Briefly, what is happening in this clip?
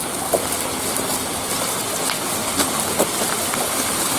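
Footsteps of people walking on a concrete path: irregular sharp slaps and clicks of sandals over a steady outdoor hiss.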